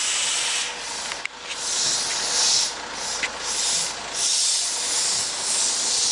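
Loud rushing hiss that swells and fades several times.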